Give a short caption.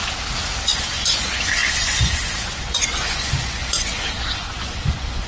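Metal spatula stirring and turning tuna tail pieces in a steel wok of braising sauce.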